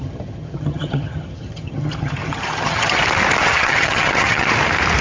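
Crowd applauding in an arena, swelling from about two seconds in, with a few sharp claps standing out above the rest.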